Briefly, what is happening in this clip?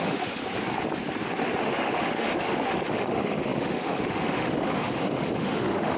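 Wind rushing over the microphone of a downhill skier, with the hiss of skis sliding on groomed snow.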